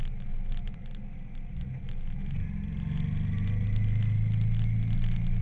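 Motorcycle engine running on the move, heard from the rider's seat over wind rush; the engine note strengthens and steadies about three and a half seconds in.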